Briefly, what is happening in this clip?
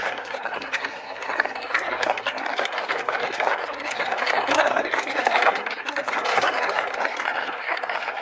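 Mountain bike tyres rolling fast over a loose gravel and dirt trail, a steady crackling rush with the bike rattling over the surface.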